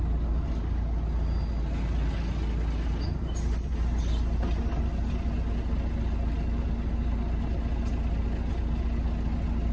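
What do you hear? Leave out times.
Inside a MAN NG363 Lion's City articulated bus under way: the diesel engine and Voith automatic gearbox make a steady drone.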